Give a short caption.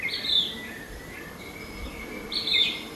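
Honey bees buzzing in a steady low hum as they forage among flowers. Small birds sing over it.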